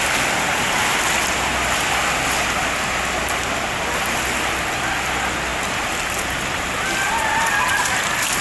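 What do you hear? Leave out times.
A car driving through deep floodwater.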